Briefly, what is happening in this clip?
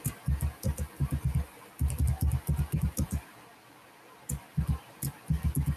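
Typing on a keyboard.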